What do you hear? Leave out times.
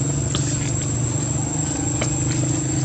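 Outdoor background noise: a steady low hum under an even hiss.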